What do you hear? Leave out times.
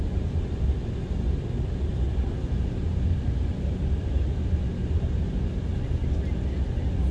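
Cabin noise of an Embraer 190SR taxiing after landing: a steady low rumble from its GE CF34-10E turbofan engines at low taxi power, together with the drone of the airframe rolling along the taxiway, heard from inside the cabin beside the engine.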